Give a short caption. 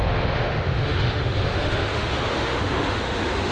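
Boeing 737-800 business jet's twin CFM56-7B turbofans running at approach power as the airliner passes low on final with its gear down: a steady deep rumble under a broad jet hiss, with a faint high whine early on.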